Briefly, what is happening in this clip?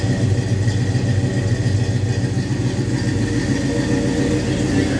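1964 Pontiac GTO's 389 V8 running at a steady idle with a deep exhaust rumble.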